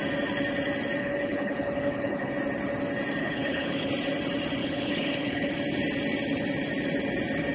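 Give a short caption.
A ferry's engine running steadily under way: a constant drone with several steady pitched tones over a wash of noise.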